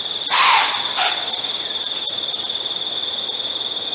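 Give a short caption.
Juvenile barred owl giving raspy, hissing begging screeches.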